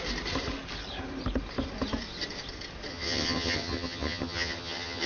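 Small wheeled hand cart rattling and clicking as it is pushed along a yard path.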